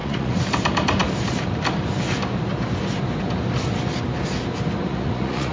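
Gloved hands bending the cut edge of an aluminum fascia sheet over into a hem: faint scattered metallic crinkles and scrapes, a quick cluster about half a second in, over a steady low hum.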